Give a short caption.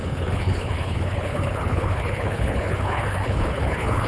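Shallow river water flowing and lapping around a wading angler's legs, a steady rush with a low rumble underneath.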